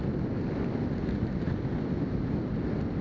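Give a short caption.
Electric motor and pusher propeller of a Multiplex EasyStar RC plane, heard from a camera riding on the plane.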